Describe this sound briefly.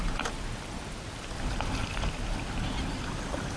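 Kayak paddling: the paddle blades dipping and pulling through the water over a steady low rumble.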